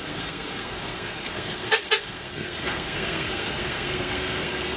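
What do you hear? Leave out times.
Inside a coach driving at night: steady engine and road noise with horn toots.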